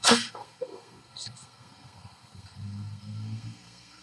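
A man's sharp, noisy breath about a third of a second in, then a low moan lasting about a second near the end.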